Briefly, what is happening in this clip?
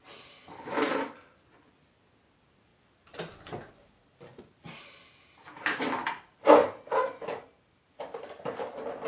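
Plastic toy cups and small toys clattering and knocking against a wooden drawer as an African grey parrot rummages through them with its beak and tosses them out. The clatter comes in a dozen or so short, irregular bursts with pauses between.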